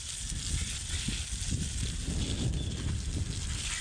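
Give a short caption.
Garden hose spray nozzle jetting water onto freshly dug cassava roots on concrete: a steady hiss and spatter, with heavy wind rumble on the microphone underneath.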